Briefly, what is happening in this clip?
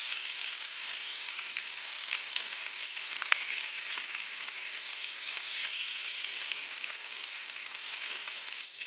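Chicken pieces frying in oil in a pan over campfire coals, a steady sizzle full of small crackles and pops.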